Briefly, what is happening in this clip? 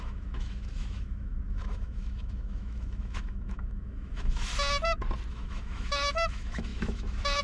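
Cloth bags and packed items being handled and folded.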